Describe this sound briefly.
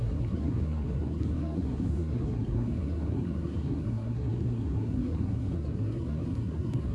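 Boeing 737's turbofan engines at takeoff thrust, heard from inside the cabin over the wing.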